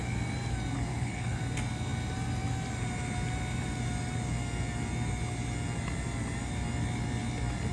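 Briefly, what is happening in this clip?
Steady background hum with a few sharp clicks and knocks.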